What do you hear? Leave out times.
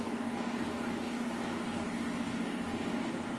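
The fishing vessel Northwestern's diesel engine running steadily, heard close up from the lock wall: a low, even drone with a fast pulse.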